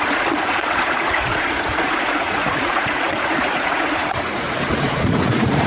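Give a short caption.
Shallow rocky stream running and trickling over stones, with a spell of louder splashing late on as feet move in the water.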